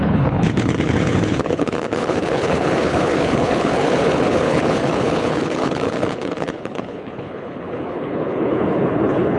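Fireworks display: a dense run of crackling and bangs from bursting shells and crackle effects, easing briefly about six and a half seconds in before a steady rushing noise rises again.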